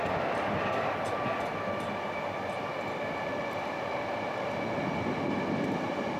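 JR East E231 series 500 Yamanote Line electric commuter train running over curved track and points: a steady rumble with a faint, steady high whine. There is a single light click near the end.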